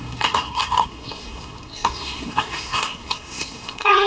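Small plastic clicks and taps as a battery is pressed into the battery compartment of an exercise bike's plastic display console, several quick clicks in the first second and a few more scattered after.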